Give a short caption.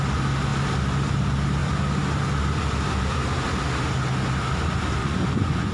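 Car interior noise while driving through floodwater in heavy rain: a steady engine hum under a broad hiss of rain and water.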